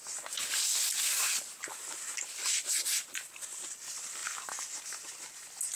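Eating and table-handling noises: scattered small clicks and knocks, with a brief rustling hiss about half a second in.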